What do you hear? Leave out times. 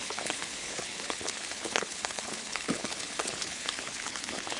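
Rain falling, with many small irregular drop ticks over a steady hiss.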